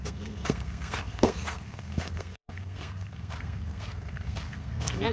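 Footsteps crunching on loose gravel, a quick run of short scrunches over a low steady rumble, with one louder scuff about one and a half seconds in.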